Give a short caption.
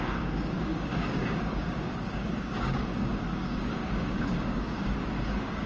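A freight train of multilevel autorack cars rolling over a railway bridge: a steady rumble of steel wheels on rail with a few sharp clanks.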